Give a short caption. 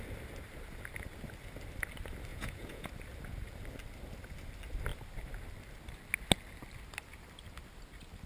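Water lapping against a kayak hull, with a low wind rumble on the microphone and scattered small knocks and clicks.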